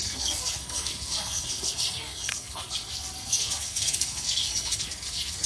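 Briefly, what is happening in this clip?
Small birds chirping, many short high calls overlapping throughout, over a steady low background rumble.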